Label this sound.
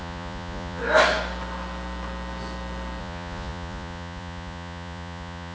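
applause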